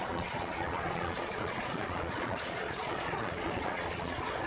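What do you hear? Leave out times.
Several power looms running together: a loud, steady, dense mechanical clatter.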